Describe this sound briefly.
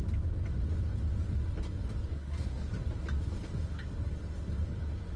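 Mercedes Sprinter van heard from inside the cab: a low engine and road rumble that fades steadily as the van slows to a stop, with a few faint clicks over it.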